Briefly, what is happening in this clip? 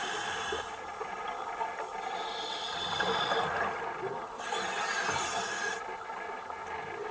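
Scuba divers breathing through regulators, heard underwater.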